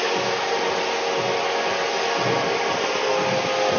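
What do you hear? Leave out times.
Several Parrot Bebop 2 quadcopter drones flying together, their propellers making a steady buzzing whine of many overlapping pitches.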